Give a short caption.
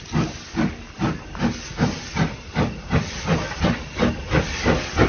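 Steam locomotive pulling a train away.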